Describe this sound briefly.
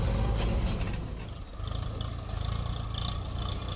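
Swaraj diesel tractor engine running steadily while hauling a trolley loaded with mud.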